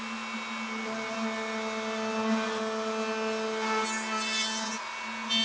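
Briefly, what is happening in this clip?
Handheld router running with a 3/4-inch round-over bit, cutting a round-over along the underside edge of a hardwood workbench top.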